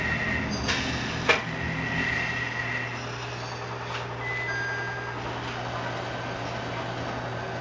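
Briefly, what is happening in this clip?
Diesel railcar's engine running with a steady low drone, heard from the driver's cab.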